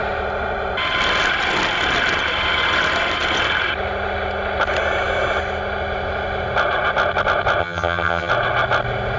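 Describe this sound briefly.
Radio-controlled model tank running, a steady engine-like drone with several steady tones, broken by louder, noisier spells with dense clicking.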